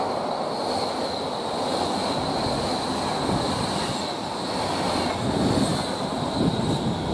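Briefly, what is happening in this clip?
PKP Cargo ET22 electric locomotive and its freight wagons passing at speed: a steady rumble with the clatter of wheels over rail joints.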